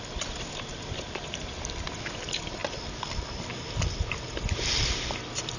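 Crickets chirping in a fast, even pulse of several chirps a second, over a steady low hum, with a few faint knocks and a short hiss about four and a half seconds in.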